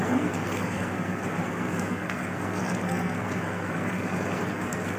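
Sesame oil being poured from a steel saucepan onto chopped raw-mango pickle in a bowl: a steady pouring trickle.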